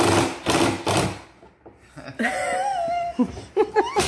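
Power drill driving a screw into the plastic step stool, running on until about half a second in, then two short bursts. In the second half a toddler whimpers and fusses in short wavering cries, upset by the drill noise.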